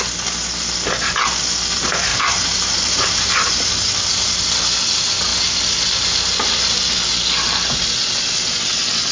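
Diced shrimp and vegetables sizzling steadily in a frying pan, with a few sharp utensil clicks against the pan in the first few seconds and one more later on.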